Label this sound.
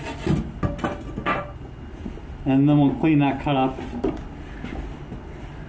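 pull saw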